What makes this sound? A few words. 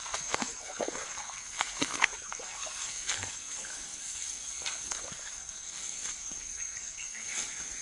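footsteps in grass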